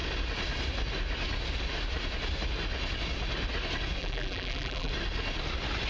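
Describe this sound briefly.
A long freight train of empty crude-oil tank cars rolling past steadily and loudly, steel wheels running over the rails with a deep rumble.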